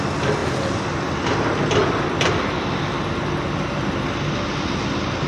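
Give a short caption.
Demolition excavator's diesel engine running steadily.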